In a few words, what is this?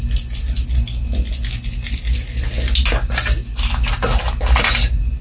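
candy packet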